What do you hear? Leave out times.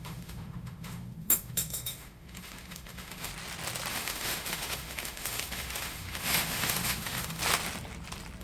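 Clear plastic packaging bag crinkling and rustling as it is handled, in two long stretches.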